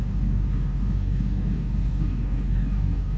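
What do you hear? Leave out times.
Cat 930H wheel loader's diesel engine running, heard from inside the cab.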